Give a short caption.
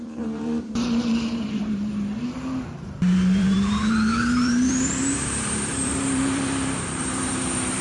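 Diesel pickup truck doing a burnout: the engine revs up and down.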